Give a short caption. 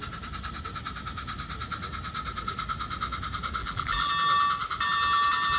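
Small garden-gauge model locomotive and coach running along the track, with a steady high whine throughout.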